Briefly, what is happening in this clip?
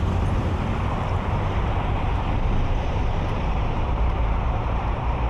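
Steady road noise of a car driving at expressway speed: an even low rumble of tyres and wind.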